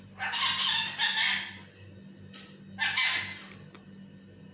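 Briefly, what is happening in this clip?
Lutino Indian ringneck parakeet squawking harshly in three bursts.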